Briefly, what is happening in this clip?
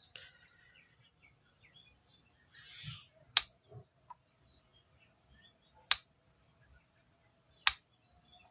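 Sharp single clicks from a modular fan regulator knob being turned through its steps on a switchboard, with a bulb as the load.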